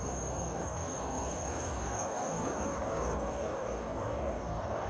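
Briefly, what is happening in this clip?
A helicopter flying low past overhead: a loud, steady rotor and engine rumble, with a thin high turbine whine that slowly falls in pitch.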